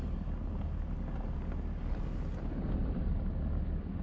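Steady low rumble of a pickup truck's engine and running gear, heard from inside the cab as it moves slowly.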